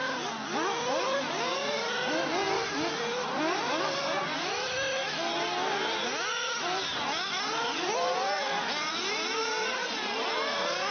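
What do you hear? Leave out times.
Several 1:8 scale nitro off-road RC buggies racing together. Their small glow engines rev up and drop back over and over, giving many overlapping rising and falling whines.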